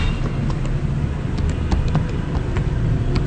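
A steady low background hum, with about a dozen light, sharp clicks of computer input scattered through it.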